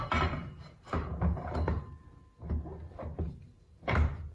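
Metal parts clunking and scraping inside a Mopar 904 automatic transmission case as a part is worked by hand back onto the input shaft, with a sharp knock at the start and a few shorter clunks after.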